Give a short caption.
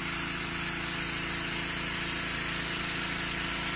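Pressure washer running steadily: a constant machine drone with fixed low tones under the hiss of the spray jet.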